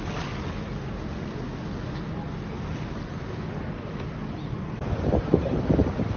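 Steady wind and water noise with a low rumble, heard aboard a lake boat. About four and a half seconds in, heavier wind begins buffeting the microphone.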